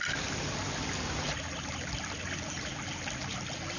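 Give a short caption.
Steady trickling and flowing water of a stream.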